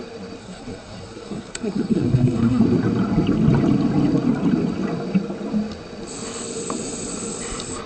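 Scuba diver breathing through a regulator underwater: a burst of exhaled bubbles rumbling from about one and a half seconds in for some four seconds, then a brief high hiss about six seconds in. A faint steady tone runs underneath.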